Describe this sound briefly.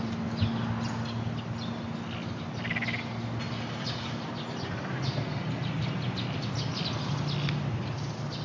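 Frogs calling faintly at a distance from a duckweed-covered pond, short chirping calls scattered throughout.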